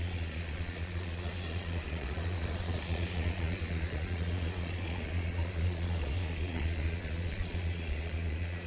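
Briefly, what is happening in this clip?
Freight cars of a long mixed manifest train rolling slowly past, their steel wheels on the rails making a steady low rumble.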